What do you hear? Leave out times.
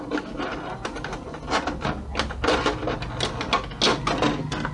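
Plastic housing of an Epson L120 inkjet printer being handled and pressed into place during reassembly: a busy run of clicks, taps and rattles of plastic parts.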